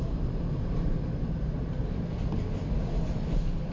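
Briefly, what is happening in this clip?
Steady low rumble and hum of a TTC streetcar, heard from inside the car.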